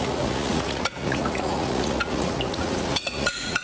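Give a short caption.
Thick tomato sauce poured from a bowl onto cabbage rolls in a foil pan, over a steady hiss.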